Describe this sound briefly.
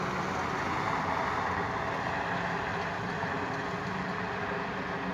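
Snowplough truck driving past and away up a snowy road.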